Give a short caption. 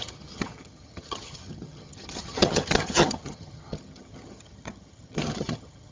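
Cardboard box being pried and torn open by hand: irregular scrapes, rustles and tearing of cardboard.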